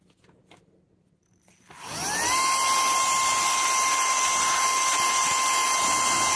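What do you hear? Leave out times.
KiCA Jetfan handheld electric air blower running with a steady high whine over the rush of air.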